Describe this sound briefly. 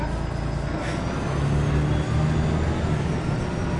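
Volvo B10MA articulated bus heard from inside the passenger cabin while under way: its straight-six diesel running steadily under a thin whine that rises slowly in pitch as the bus gathers speed.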